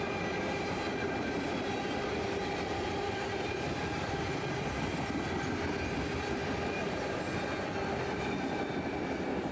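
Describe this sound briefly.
Freight cars of a CSX train rolling steadily past over a grade crossing: steel wheels rumble on the rails and click over the joints, with a steady high wheel squeal.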